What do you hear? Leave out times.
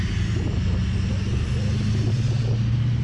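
A pickup truck engine running close by in traffic.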